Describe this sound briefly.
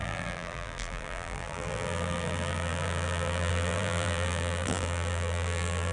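Farm tractor's diesel engine running under load as it pulls a duck-foot cultivator through the soil.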